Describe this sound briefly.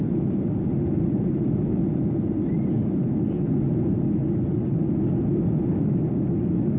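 Steady cabin noise inside a Ryanair Boeing 737 descending towards landing: a low, even drone of the jet engines and the rush of air along the fuselage, with no change in pitch or level.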